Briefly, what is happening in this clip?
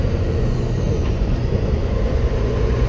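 Semi truck's diesel engine running, heard from inside the cab as a steady low rumble whose pitch rises and falls as the truck slows and pulls through turns.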